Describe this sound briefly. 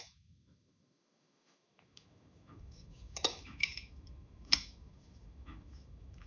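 Small metal wind-chime parts and tools clinking and tapping as they are handled on a wooden tabletop.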